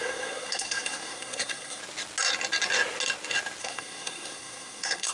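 Small metal clicks and scrapes from a hand pick tool working against the valve spring area of a motorcycle cylinder head while a valve stem seal is being fitted. The sounds come in short scattered clusters: about half a second in, around the middle, and again near the end.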